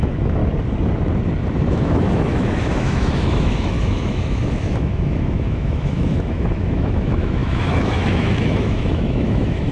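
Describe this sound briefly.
Heavy wind buffeting the microphone of an action camera carried on a moving BMX bike, a steady loud rumble.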